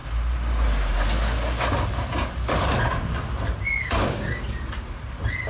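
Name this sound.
diesel engine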